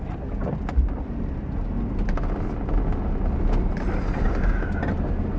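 Road and engine noise inside the cabin of a moving SUV: a steady low rumble with scattered small rattles and clicks, and a louder thump about a second in.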